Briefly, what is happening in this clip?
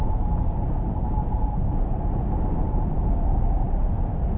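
Wind rushing over the camera's microphone in a tandem paraglider flight: a loud, steady, low rumble and buffeting with no distinct events.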